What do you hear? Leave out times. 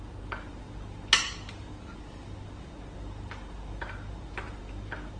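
A metal fork clinking against a ceramic bowl while mixing batter: a handful of light, irregular clinks.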